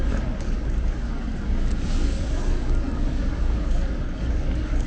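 City street traffic on a wet road: a steady low rumble of vehicles, with a passing car's tyre hiss swelling about two seconds in.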